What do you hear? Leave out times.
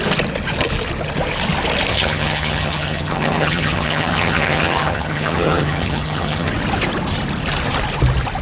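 A small fishing boat on the river: water moving against the hull over a low, steady rumble.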